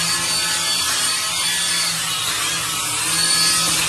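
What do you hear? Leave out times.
Small electric motor and twin stacked rotors of a toy flying action figure whirring steadily as it hovers and flies.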